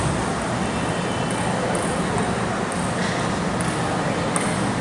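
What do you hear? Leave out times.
Table tennis hall ambience.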